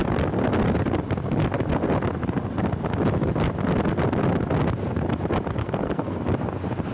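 Wind buffeting the microphone of a rider on the move: a steady low rumble with scattered crackles, over road and traffic noise.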